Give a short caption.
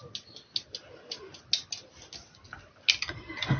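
Fan brush loaded with gold paint being tapped to spatter paint onto paper cards.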